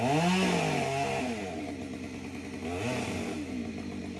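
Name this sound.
chainsaw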